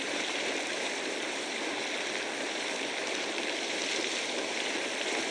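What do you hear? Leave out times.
Thermal spring geyser sending up a continuous spout of boiling water: a steady, unbroken noise of gushing water.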